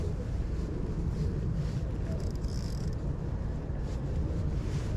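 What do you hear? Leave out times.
Wind buffeting the microphone: a steady, low rumbling noise.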